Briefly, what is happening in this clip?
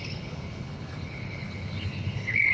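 Small birds chirping and trilling in three bouts of quick, high calls over a steady low background rumble. A short burst of noise opens the sound.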